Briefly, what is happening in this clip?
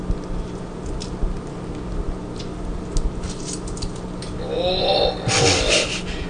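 A lime being squeezed by hand over a bowl of cut papaya: small wet squelches and clicks over a steady low hum.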